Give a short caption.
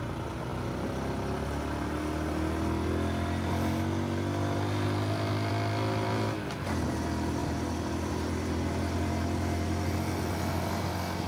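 Honda Super Cub C125's single-cylinder four-stroke engine and exhaust under way.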